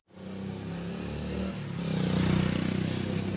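A motor vehicle's engine running close by, getting louder about one and a half seconds in and then easing off, after a brief cut-out just after the start.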